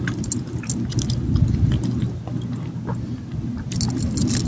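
Small dog chewing and licking bits of hot dog: faint, scattered wet mouth clicks, thickening into a quick cluster near the end, over a faint low rumble.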